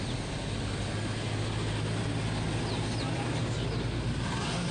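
Steady low hum under a even hiss of background noise, with a few faint high chirps.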